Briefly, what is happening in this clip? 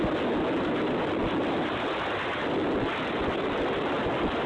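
Motorcycle engine running steadily on the move, heard from the riding bike under heavy wind noise on the microphone.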